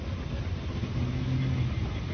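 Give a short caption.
Low, steady engine rumble of a slow-moving vehicle as a flower-covered parade float rolls past.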